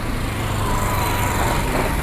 Noon, the streets of theCorner, traffic noise, Sony PCM D50+ Soundman OKM II
Taoyuan County, Taiwan, 14 August